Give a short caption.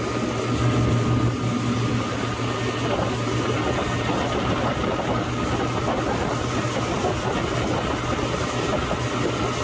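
Motorboat engine running steadily under way, a deep hum, with the rush of water from its wake.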